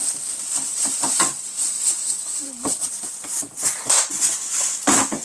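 Plastic bin liner rustling and crinkling as it is pushed down into a plastic dustbin, with a few sharp taps and clicks in the second half.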